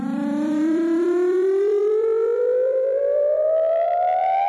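Siren-like tone in a DJ remix, played very loud through a large stack of horn-loaded DJ loudspeaker cabinets. It is one continuous pitch that climbs slowly and steadily.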